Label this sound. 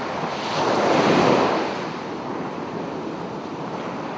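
ocean waves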